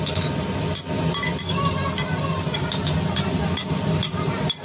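Small hammer tapping forged steel pickaxe heads on an anvil block: about eight irregular, sharp metallic clinks, each with a brief ring, over a steady low hum.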